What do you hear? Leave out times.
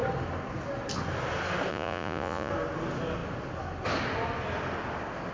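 Ice rink ambience during a stoppage in play.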